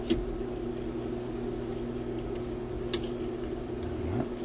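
A steady low electrical hum, with two sharp clicks about three seconds apart as the tone arm and needle of a Newcomb TR-1656-M record player are handled.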